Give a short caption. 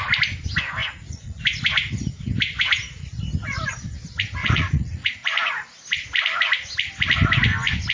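Many caged male quails (batair) calling at once, short repeated calls overlapping one another with barely a pause. Intermittent low rumbling sits beneath the calls.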